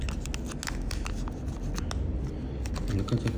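Light clicks and scratching of small objects being handled close to the microphone, over a low steady hum. A man starts speaking Thai near the end.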